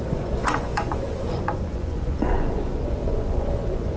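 A handful of light clicks and taps as a smartphone is turned over and handled, about five within the first two and a half seconds, over a quiet room background.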